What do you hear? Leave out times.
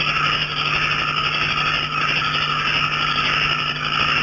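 Dense chorus of small frogs and crickets calling without pause, making a steady high-pitched din, with a faint low hum underneath.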